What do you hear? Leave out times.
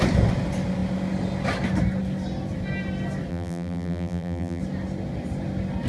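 Interior of a Kawasaki C151 metro train car standing at a station.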